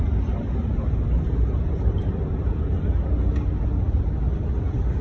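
Low, steady rumble of a small motorboat's engine running as the boat manoeuvres.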